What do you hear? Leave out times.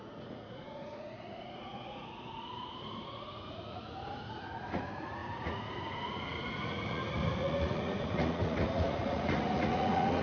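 JR West 521 series electric train pulling away and accelerating: its traction motors whine in several tones that rise steadily in pitch.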